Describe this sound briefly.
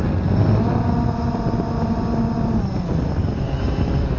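Blade 350 QX2 quadcopter's brushless motors and propellers whirring, heard close from the camera on the drone itself. The pitch rises and falls again and again as the throttle changes.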